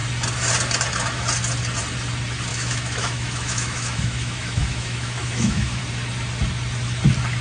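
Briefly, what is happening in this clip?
A steady low hum with scattered knocks and clicks.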